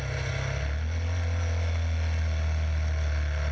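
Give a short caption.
Yamaha Grizzly 600 ATV's single-cylinder four-stroke engine running under way.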